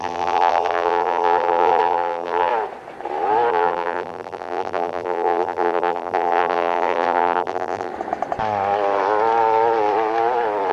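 Hillclimb motorcycle engines revving hard, their pitch swinging up and down continuously as the throttle is worked on the climb, with short drops in loudness about two and a half seconds in and again near the end.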